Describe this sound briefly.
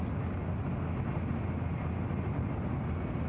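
Cabin noise inside an N700-series Tokaido Shinkansen car running at speed.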